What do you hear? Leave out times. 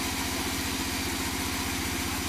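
Large vertical band saw running steadily, its blade sawing a teak plank, a constant loud machine drone with a hiss of the cut.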